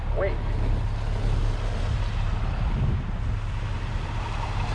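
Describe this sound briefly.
City street traffic on a slushy road: a steady low engine rumble.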